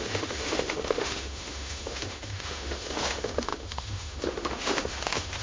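Dry leaf litter crackling and rustling in many small clicks, over a low steady rumble.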